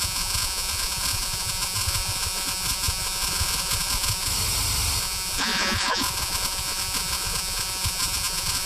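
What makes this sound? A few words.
spirit box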